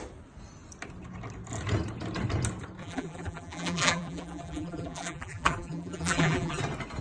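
Metal lever handle and latch of an old wooden glass-paned door being worked by hand: an irregular series of clicks and rattles.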